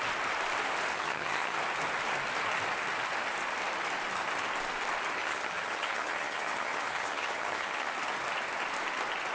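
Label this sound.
audience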